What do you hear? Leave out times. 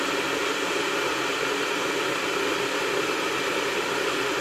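Electric water heater heating water: a steady, even hiss that does not change.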